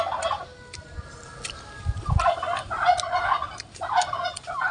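Domestic turkeys gobbling, several bursts one after another.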